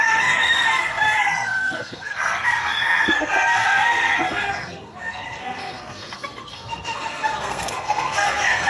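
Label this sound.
rooster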